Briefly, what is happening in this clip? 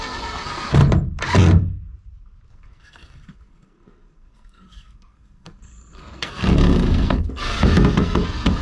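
Cordless drill driving wood screws into the coop's timber frame. It runs in two spells.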